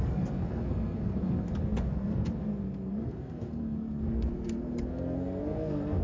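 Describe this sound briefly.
Porsche 911 GT2 RS (991) twin-turbo flat-six engine heard from inside the cabin, driven hard on track. The engine note climbs in repeated rising sweeps through the gears and falls back in between.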